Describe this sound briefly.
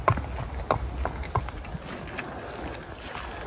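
Horse walking on concrete and tarmac.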